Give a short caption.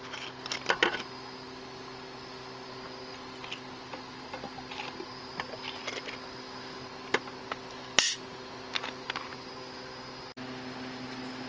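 Tableware and glass bottles being handled during a meal and while mixing a drink: scattered clicks and knocks, a few louder ones standing out, over a steady low hum.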